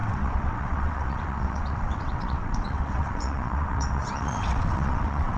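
Small birds chirping faintly several times, short high calls with a few quick rising and falling notes, over a steady low rumble.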